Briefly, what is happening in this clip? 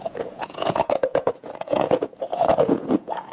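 White frosted ice being bitten and chewed close to the microphone.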